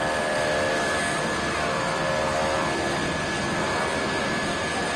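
Boeing Stearman wing-walking biplane's radial engine droning in flight, loud and steady.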